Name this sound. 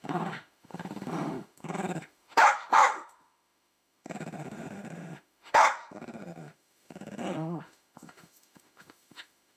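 dog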